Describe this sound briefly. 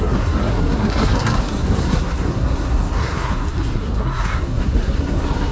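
Mountain bike descending a rough enduro stage, heard from an onboard camera: a steady rumble of wind and tyres on the microphone, with the rattle and knocks of the bike over roots and rocks.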